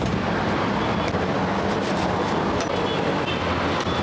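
Steady roadside traffic noise, with a few light clicks of utensils at the food stall.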